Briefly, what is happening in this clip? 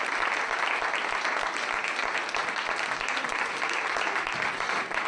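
Audience applauding.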